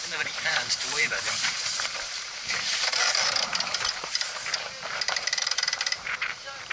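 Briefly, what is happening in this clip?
Wind buffeting an action camera's microphone, with water rushing along a small wooden sailing yacht's hull as the boat tacks in a strong breeze.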